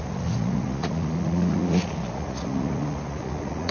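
Small electric quadcopter's motors and propellers spinning up: a low hum that rises in pitch, breaks off suddenly about two seconds in, then carries on steadier, over wind rumble on the microphone.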